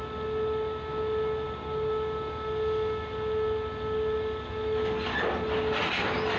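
Freight train with a diesel locomotive passing slowly: a steady drone that swells and fades about once a second. Near the end there is a loud burst of metallic clatter and screech from the wagons' wheels on the rails.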